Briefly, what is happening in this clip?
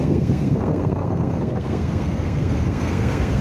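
Rough sea waves breaking and washing over rock-armour boulders at the foot of a seawall, with strong wind rumbling on the microphone.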